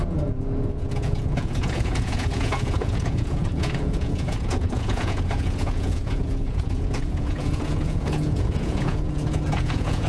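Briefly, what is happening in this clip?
Rally car engine pulling hard, heard from inside the cabin, with the revs rising and dropping with gear changes. Gravel crackles and rattles under the car throughout.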